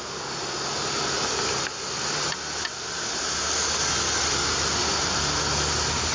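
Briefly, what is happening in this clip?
Diesel-electric locomotive hauling a Chu-Kuang express train through a station without stopping.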